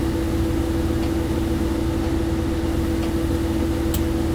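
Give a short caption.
Steady low electrical hum with hiss, with a few faint ticks here and there.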